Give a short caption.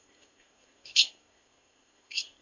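Small songbirds calling in a scatter of short, sharp chirps.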